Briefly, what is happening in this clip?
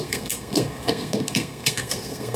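A 3D-printed hard plastic coupler part for a scroll saw being handled and turned over in the fingers: irregular light clicks and taps.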